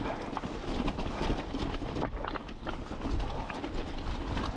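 Mountain bike rattling and clattering over a rocky trail: many irregular knocks and clicks from tyres on stones and the bike shaking, over a steady low rumble.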